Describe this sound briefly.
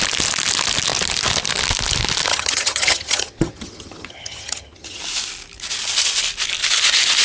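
Plastic candy packaging crinkled and rubbed close to the microphone: a dense run of fine crackles.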